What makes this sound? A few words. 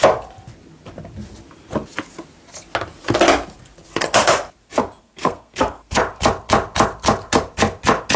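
food cutting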